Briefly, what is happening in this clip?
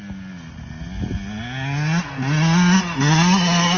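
KTM 150 SX two-stroke dirt bike engine revving, its pitch climbing and dropping sharply several times as it is ridden hard.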